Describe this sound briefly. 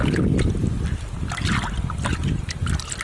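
Water sloshing, splashing and dripping in a metal wok as hands wash raw meat pieces in it.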